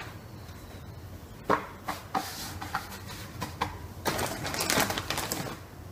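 Soft taps of hands working a sheet of dough on a counter, then a thin plastic bag of flour crinkling for about a second near the end.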